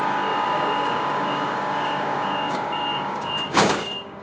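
Door-closing warning on a Madrid Metro Serie 8400 train: a high beep repeating about two to three times a second over the train's steady hum. The doors shut with a single loud thump near the end.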